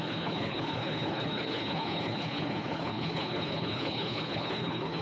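Steady mechanical drone of snack extrusion line machinery running, with a low hum and a faint high whine over it.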